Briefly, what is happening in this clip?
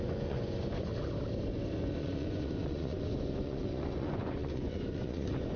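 Aprilia RSV4's V4 engine running hard at speed, its pitch rising and falling with throttle and gear changes, under heavy wind noise on the microphone.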